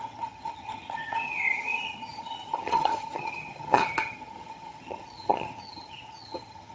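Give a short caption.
Small birds chirping in short calls over a faint steady hum.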